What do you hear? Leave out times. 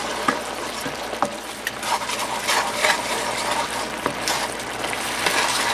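A wooden spatula stirring and scraping through bubbling soy glaze and chicken breasts in a nonstick skillet, with frequent light clicks of the spatula against the pan over the steady bubbling of the simmering sauce.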